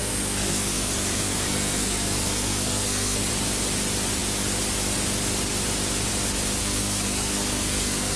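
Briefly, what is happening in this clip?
Steady hiss with a low electrical hum and nothing else: the background noise of a transfer of a film that has no soundtrack.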